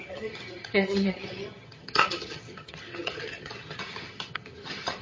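A small cardboard product box is opened by hand, giving scattered crinkles, tears and clicks of paper packaging, with soft voices underneath.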